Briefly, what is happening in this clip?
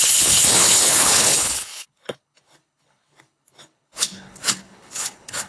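Angle grinder with a thin cutting disc cutting through aluminium angle profile in several loud bursts, its motor whine falling as it spins down between cuts. Between cuts come short clicks and knocks.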